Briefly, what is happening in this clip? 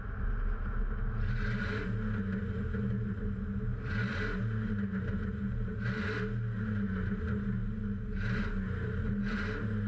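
Ford F-150's 302 (5.0 L) V8 exhaust running steadily as the truck cruises, through a Magnaflow Y-pipe with a QTP exhaust cutout.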